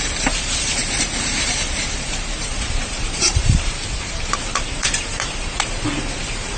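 Hands handling an egg over a large aluminium mixing bowl: faint handling noise, a dull thump a little past halfway, then a few sharp clicks close together.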